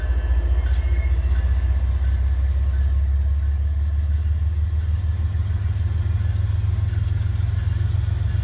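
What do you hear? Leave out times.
MBTA commuter trains passing through a station.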